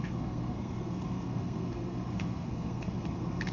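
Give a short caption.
A few soft clicks and taps of hard plastic toy parts as the wings and legs of a Galoob Action Fleet droid starfighter are moved by hand, over a steady low room hum.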